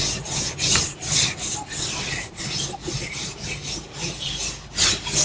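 Chalkboard being wiped with a duster: repeated scrubbing strokes across the board, two or three a second, opened by a sharp knock as the duster first meets the board.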